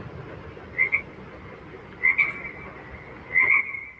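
A repeated animal call: a short high double note, heard three times about a second and a half apart, each louder than the last, over a faint steady hiss.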